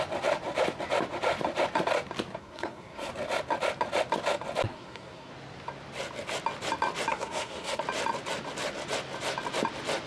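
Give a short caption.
Kitchen knife chopping green chili peppers and tomatoes on a wooden cutting board, quick repeated strokes with a short pause.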